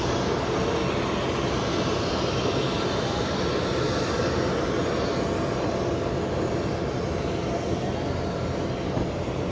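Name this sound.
aircraft engine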